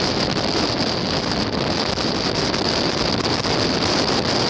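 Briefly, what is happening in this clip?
Wind rushing over a motorcycle-mounted camera's microphone at road speed, mixed with the motorcycle's road noise.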